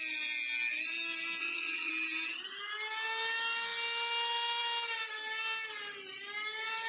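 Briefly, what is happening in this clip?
Dremel rotary tool with a cutoff wheel running at a steady high whine, its pitch sagging several times as the wheel bites into the steering wheel rim and climbing back when the load comes off: grinding the cracks wider before they are filled.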